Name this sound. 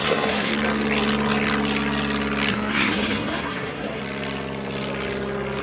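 propeller aircraft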